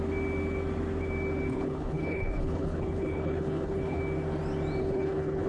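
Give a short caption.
Travel lift's diesel engine running steadily while it holds the hauled-out sailboat.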